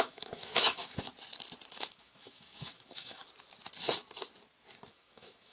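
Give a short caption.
Plastic packing tape being slit and torn off a cardboard shipping box, with irregular scraping and crinkling of tape and cardboard.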